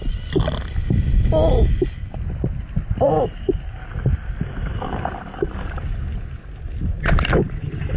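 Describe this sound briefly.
Underwater audio of a spearfishing dive: a low rumble of water with muffled knocks and short wavering squeals.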